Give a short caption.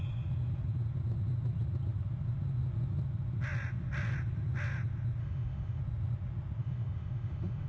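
Bald eagle calling.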